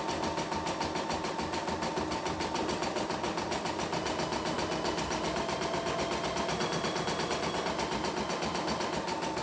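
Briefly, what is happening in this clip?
A CNY E960 computerised embroidery machine stitching, with a fast, even needle rhythm.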